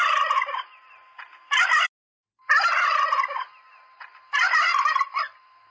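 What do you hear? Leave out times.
Domestic turkeys gobbling over and over.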